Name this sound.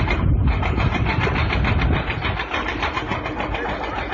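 excavator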